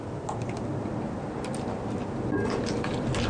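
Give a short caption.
A small metal bread pan lifted out of a stainless steel stock pot by crinkled aluminium-foil handles and set down on a pot holder: light clicking and rustling.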